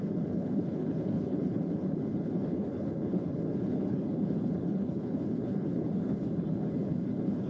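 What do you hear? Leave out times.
Boeing 737-800 cabin during taxi: a steady, even rumble from the CFM56-7B turbofan engines at low taxi thrust, mixed with airflow and cabin noise.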